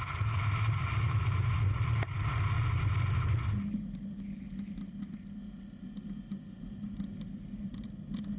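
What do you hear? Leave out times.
Subaru on the move, heard from a camera on its hood: steady engine and road noise.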